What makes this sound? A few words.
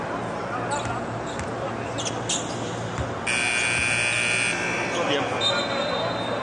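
buzzer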